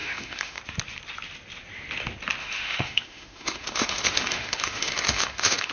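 Rustling and crinkling noise with many short, sharp clicks scattered through it, the clicks thicker and louder in the second half.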